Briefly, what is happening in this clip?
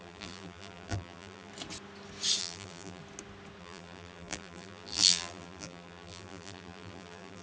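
Plastic building bricks clicking and snapping as they are pressed onto baseplates, in scattered irregular clicks.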